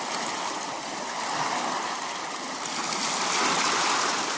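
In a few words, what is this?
water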